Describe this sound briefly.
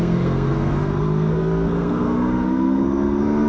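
Track motorcycle engine under hard acceleration.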